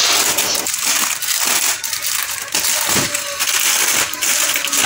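Clear plastic sleeves around packs of patterned craft paper crinkling and rustling as hands shift and lift them, with one louder rustle just after the start, then soft intermittent crinkles and light taps.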